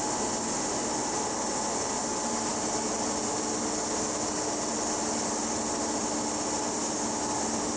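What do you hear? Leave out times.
Kintetsu 23000 series Ise-Shima Liner electric express train standing at a platform, with a steady hum and hiss from its onboard equipment.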